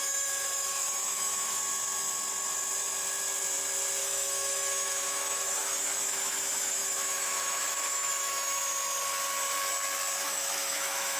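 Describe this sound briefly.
EXI 450 SE electric RC helicopter in flight: the high-pitched whine of its motor and gearing over the whir of the rotor blades, steady with small wavers in pitch as it hovers and manoeuvres.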